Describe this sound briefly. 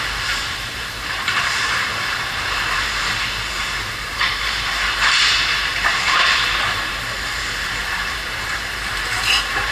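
Ice hockey rink sound: a steady hiss of skate blades on the ice.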